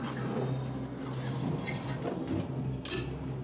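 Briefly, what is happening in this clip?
A glass oxygen chamber's machinery clicking and squeaking over a low steady hum.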